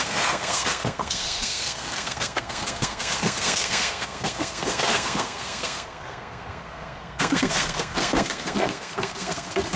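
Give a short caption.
Rustling, rubbing and wooden knocks of camp work: split firewood sticks being handled and pushed into the door of a small metal wood stove, with the rustle of a puffy jacket.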